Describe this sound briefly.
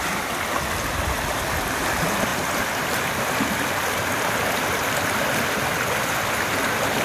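Shallow mountain stream rushing and splashing over stones and boulders in small rapids.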